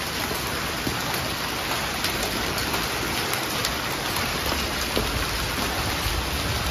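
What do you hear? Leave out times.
Heavy downpour of rain mixed with hail on a paved patio: a dense, steady hiss with scattered sharp ticks of hailstones striking.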